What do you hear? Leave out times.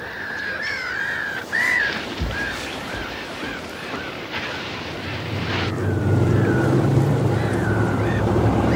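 Birds calling over and over in short rising-and-falling chirps.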